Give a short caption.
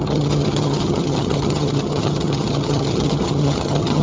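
Heavy rain drumming on the windscreen and body of a moving Renault ZOE electric car, heard from inside the cabin, mixed with the hiss of tyres on the wet road. A steady noise with no engine sound.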